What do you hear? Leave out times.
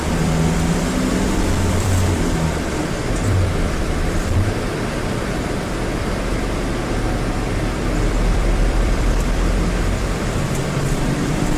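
Scania K230IB coach's Scania DC9 230 hp diesel engine pulling under way, its revs climbing and dropping away several times as the semi-automatic gearbox changes gear.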